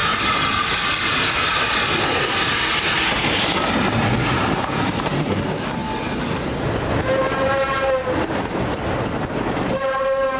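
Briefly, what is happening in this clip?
Steam locomotive hissing steadily as steam escapes.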